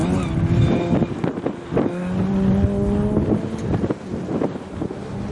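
Rally car engine on a gravel stage, blipping the throttle as it slows for a corner, then accelerating out with the revs climbing. There is a gear change about three and a half seconds in, after which the engine note steadies and grows fainter as the car pulls away.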